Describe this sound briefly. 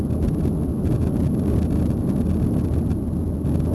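Steady low rumble of a Boeing 737-800 cabin in the climb after takeoff: its CFM56-7B turbofan engines and the airflow over the fuselage, heard from a window seat by the wing.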